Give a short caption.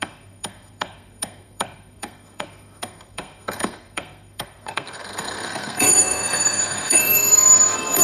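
Antique New Haven Jerome mantel clock ticking with an even, quick beat of its pendulum movement.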